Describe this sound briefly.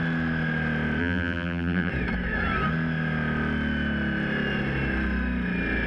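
Suzuki V-Strom 1000's V-twin engine running hard at track pace.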